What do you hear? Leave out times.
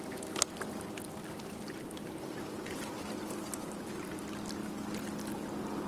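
Boat motor running steadily at idle, a low even hum.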